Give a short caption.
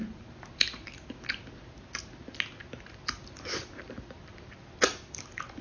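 Close-up wet chewing and lip smacking as soft, sticky durian flesh is eaten, a run of short sharp clicks throughout.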